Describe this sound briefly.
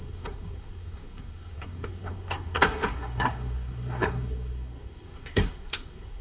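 Irregular metal clinks and knocks of a hand wrench being worked on a bolt above the lower control arm.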